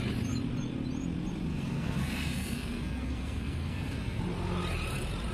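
Road traffic driving past: motorcycles and cars with their engines running, with the sound of passing vehicles swelling and fading.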